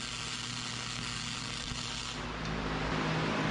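Flux-core wire-feed welder crackling steadily as it lays a bead, welding an engine-mount bracket onto the frame rail.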